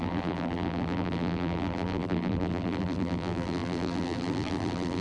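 Steady running noise inside a 12-series passenger coach at speed: wheels rumbling over the rails, with the steady hum of the coach's underfloor diesel generator engine.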